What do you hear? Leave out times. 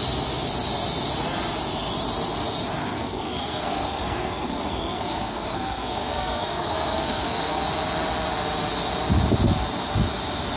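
Quadcopter drone's motors and propellers whining steadily at a high pitch as it flies.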